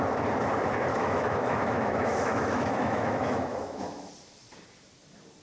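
Audience applause, which fades away about three and a half seconds in.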